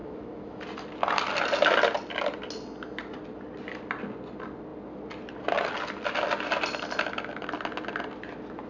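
Raisins being poured into a large mixing bowl of chopped stuffing ingredients: two spells of quick, dense rattling clicks, about a second in and again around five seconds in, with scattered small ticks between, over a faint steady hum.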